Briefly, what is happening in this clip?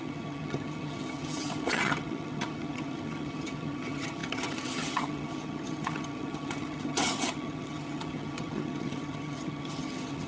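Plastic cling film being pulled out and stretched over a glass bowl, with crinkling and a few sharp snaps.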